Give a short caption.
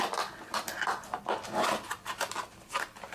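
Cardboard deck boxes and decks of sleeved trading cards being handled: paper and plastic rustling, scraping and light clicks.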